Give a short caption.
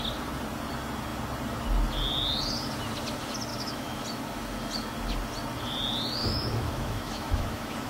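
Small songbirds calling: a few short buzzy trills and two rising slurred whistles, over a faint steady hum.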